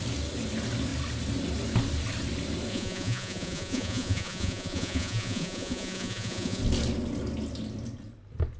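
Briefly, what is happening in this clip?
Kitchen tap running into a plastic colander of grains being rinsed, a steady splashing of water through the grains.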